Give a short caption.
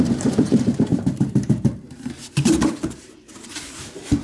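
A cardboard shipping case is lifted off a stack of sealed trading-card boxes.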